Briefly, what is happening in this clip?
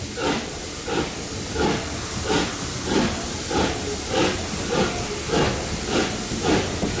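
Steam locomotive exhaust chuffing as it pulls away.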